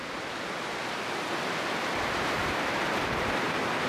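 Ocean surf breaking on a beach: a steady rush of noise that swells gradually louder.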